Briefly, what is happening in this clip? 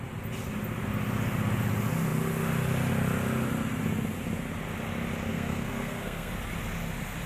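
Heavy diesel trucks and other road traffic passing on a hill road: truck engines running under load, mixed with cars and motorcycles.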